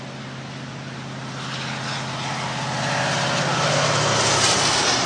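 A vehicle passing by, growing louder to a peak about three and a half seconds in and easing off near the end, over a steady low hum.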